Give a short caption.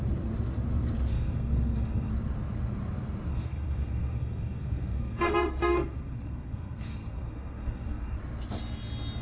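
Low-floor city bus running through traffic, heard from inside as a steady low engine and road rumble.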